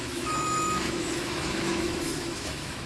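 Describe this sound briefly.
Ambulance backing in with its engine running.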